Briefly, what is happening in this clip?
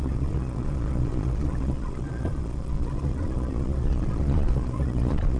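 Cabin noise of a Maruti Suzuki WagonR on the move: a steady low rumble of engine and tyres on the road.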